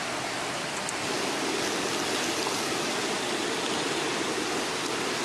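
Shrimp cooking in a cast-iron skillet over a low flame: a steady, even hiss with no lively sizzle, because the heat is too weak.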